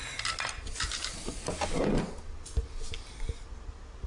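Tama Speed Cobra 910 bass drum pedal being handled: scattered metal clicks and clinks from its frame and chain drive, with a louder knock and rub about two seconds in.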